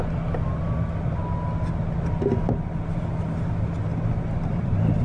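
Plastic handling noises as new tubing is fed into a water jug and a rechargeable jug pump head is fitted onto its neck, with one sharp click about halfway through, over a steady low hum.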